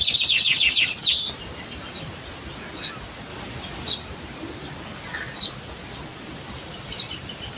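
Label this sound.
songbird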